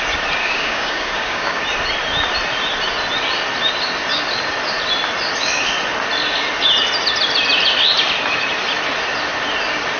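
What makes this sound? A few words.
insect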